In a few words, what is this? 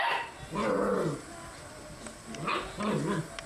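dog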